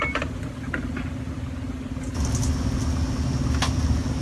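A few light clicks and taps of something hard being handled, over a steady low hum. A faint high hiss comes in a little over two seconds in.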